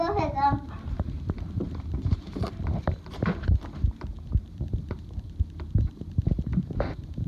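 A toddler chewing and crunching romaine lettuce, heard as irregular soft low knocks with a few sharper clicks. A brief babble opens it.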